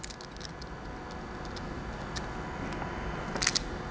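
Light clicks and ticks of small parts being handled at a workbench, a crimp terminal on a wire and a crimping tool being picked up. There is a sharp click at the start, a single click midway and a quick double click near the end, over a steady low hum.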